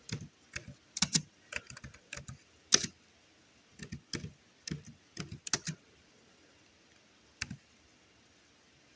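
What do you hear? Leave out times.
Typing on a computer keyboard.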